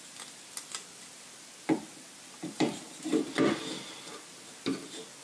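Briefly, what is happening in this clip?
Handling sounds from tying off yarn on a flower loom: irregular small clicks and light knocks.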